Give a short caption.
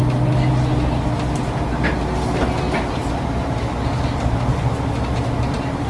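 Inside a moving bus: a steady low engine hum and road noise while driving, with scattered light clicks and rattles.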